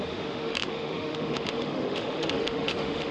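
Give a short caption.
Outdoor street noise heard while moving through a paved city square: a steady rush that grows gradually louder, with many small sharp clicks and rattles.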